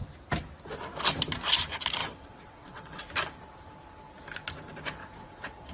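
Caracal kitten scrambling against a plastic pet carrier with a wire door: a quick flurry of scratching and clicking about half a second in, then a few scattered clicks.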